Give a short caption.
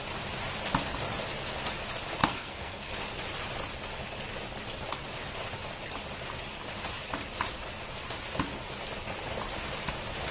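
Palms patting a ball of ragi (nachni) bhakri dough flat on a flour-dusted steel plate.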